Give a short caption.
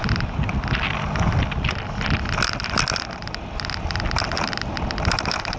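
Bicycle rolling along a cycle path, with steady wind rumble on the microphone and tyre noise.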